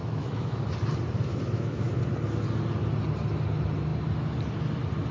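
Tugboat's diesel engine running steadily under way, a continuous low drone.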